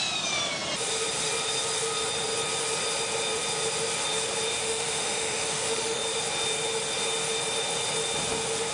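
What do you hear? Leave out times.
AV-8B Harrier jet running at hover power, a dense, steady jet noise.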